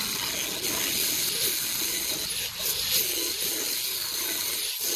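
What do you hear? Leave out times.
Handheld power tool grinding rotted wood out of a fiberglass boat transom, a steady rough grinding noise.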